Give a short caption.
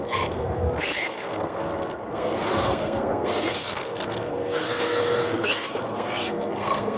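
RC rock crawler's electric motor and geared drivetrain whining as it climbs, the whine rising and falling with the throttle, mixed with tyres scraping and clicking over rock and dirt.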